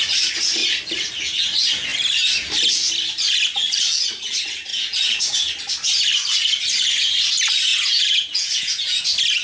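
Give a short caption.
Exhibition budgerigars chattering and squawking continuously, many quick chirps overlapping.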